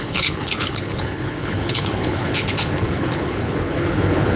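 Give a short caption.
Espresso machine steam wand steaming milk in a stainless steel pitcher.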